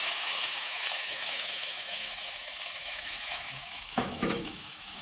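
A minced-beef burger patty sizzling steadily as it fries in oil in a stainless steel pan, pressed with a slotted spatula; the patty is starting to cook through. A brief knock about four seconds in.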